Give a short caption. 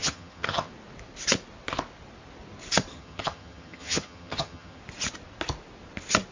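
Foil Pokémon TCG booster pack wrapping being torn open and crinkled, in two spells of tearing.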